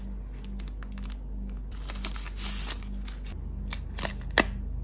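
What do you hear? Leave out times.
A paper sticker sheet being handled and rustling.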